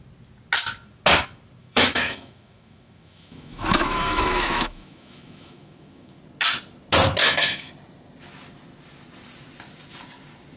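Sharp plastic clicks and knocks from a toy pistol that launches a small plane, in two clusters of three or four a few seconds apart. About a second of rushing noise comes between them.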